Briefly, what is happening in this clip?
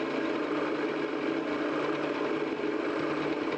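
Old Craftsman drill press, converted for milling, running with an end mill taking a light five-thousandths pass across a metal block.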